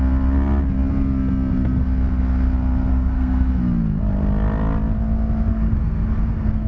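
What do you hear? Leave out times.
2014 Kawasaki Ninja 650's parallel-twin engine running at a steady cruise, heard from the rider's position with wind rumbling on the microphone.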